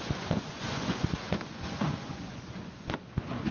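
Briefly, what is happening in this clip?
Aerial fireworks shells bursting in a string of sharp bangs at irregular intervals, some single and some in quick clusters of two or three, over a steady background hiss.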